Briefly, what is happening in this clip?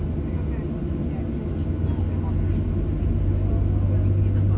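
Cabin drone of a Boeing 737-700 taxiing, its CFM56-7B engines at low thrust.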